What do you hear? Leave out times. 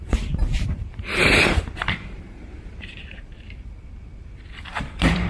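A glossy paper brochure being handled and turned over by hand: faint rustling and a few sharp clicks.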